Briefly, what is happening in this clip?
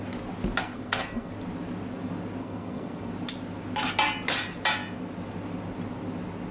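Metal tongs clinking against stainless steel trays and a plate while vegetables are served out: scattered sharp clinks.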